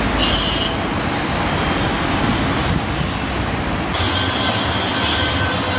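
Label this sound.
road traffic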